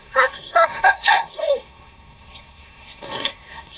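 A human voice doing a baby bird's chirps for a chick puppet: about six quick squeaky chirps, the last one sliding down in pitch a little after one and a half seconds in. A brief hiss follows near the end.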